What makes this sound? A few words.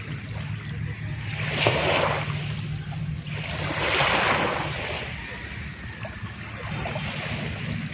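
ocean waves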